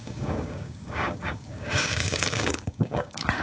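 Close-miked mouth sounds of sipping hot whelk-soup broth from a wooden spoon: a breathy slurp about halfway in, then several short wet clicks near the end.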